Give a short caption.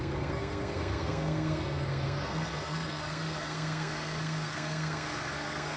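International Harvester 1066 pulling tractor's turbocharged diesel running flat out under load on a sled pull.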